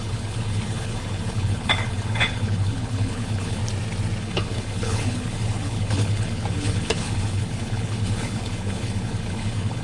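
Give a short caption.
A steady low mechanical hum, with a few light clicks and clinks of utensils against a cooking pot.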